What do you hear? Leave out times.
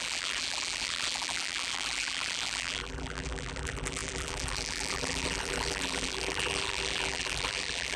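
HO scale model train, a P42 diesel model pulling Amfleet passenger cars, running along the track with a steady whirring rush of motor and wheels that swells as it passes close.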